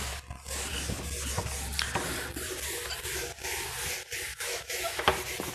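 Scratching and rubbing of handwriting, with scattered small ticks.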